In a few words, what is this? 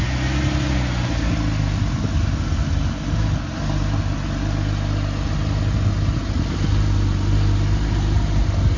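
car engine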